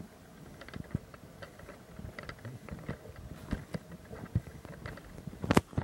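Footsteps on a stone floor and camera handling noise: soft thuds about every half second to second with light taps between, and one louder knock about five and a half seconds in.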